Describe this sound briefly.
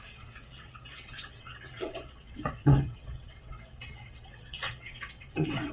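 Scattered light clicks and knocks of kitchen utensils and dishes being handled, over a faint hiss.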